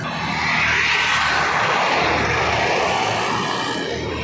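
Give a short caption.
Road traffic driving past.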